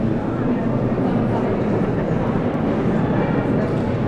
knight's hall, Brežice castle, Slovenia - voices
Slovenija, European Union, 22 June 2013